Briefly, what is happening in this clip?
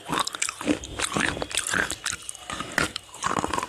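Close-miked biting and chewing of brittle pieces of roasted clay pot coated in cream: dense, irregular crunches.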